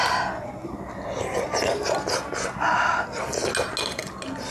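A metal spoon scraping and clinking in a glass bowl, with several sharp clicks about three and a half seconds in, mixed with loud breaths through pursed lips close to a clip-on microphone.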